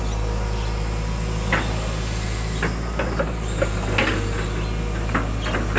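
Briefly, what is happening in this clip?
Hitachi hydraulic excavator's diesel engine running steadily under load, with scattered knocks and clatter as the bucket digs and scrapes wet mud.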